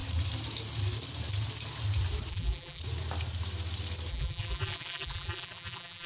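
Ground chili and shallot spice paste sizzling in hot oil in a wok as it is sautéed, a steady crackling hiss. It grows louder about four and a half seconds in, as a spatula starts stirring the paste around the pan.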